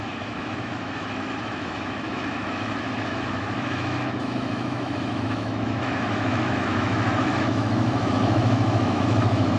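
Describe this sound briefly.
Diesel locomotive hauling a passenger train approaching, its engine growing steadily louder as it nears.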